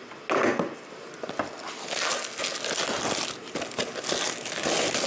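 Plastic shrink wrap being cut and torn off a cardboard trading-card box, crinkling in short bursts and then crackling more steadily from about three seconds in.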